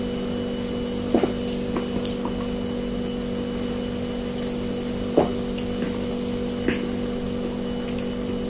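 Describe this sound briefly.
Steady electrical mains hum, with four soft gulps spread through it as a man swallows soda from a plastic bottle.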